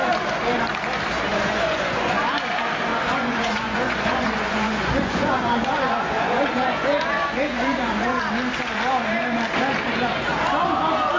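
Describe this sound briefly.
Several people talking at once in the stands of an ice rink, with a few sharp clacks of sticks and puck now and then.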